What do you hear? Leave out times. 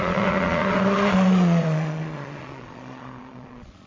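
The 2024 Porsche GT4 RS's 4.0-litre flat-six accelerates past with its note climbing and getting louder. As the car goes by, the pitch drops and the sound fades away.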